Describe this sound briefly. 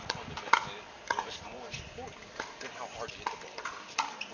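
Pickleball paddles hitting the plastic ball in a dinking rally at the net.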